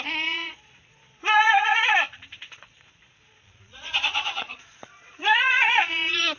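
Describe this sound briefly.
Goats bleating repeatedly.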